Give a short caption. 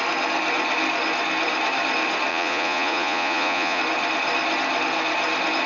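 Sieg SC4 bench lathe running with its fine power feed engaged while a boring bar cuts inside the bore of the eccentric strap: a steady machine whine with several held tones.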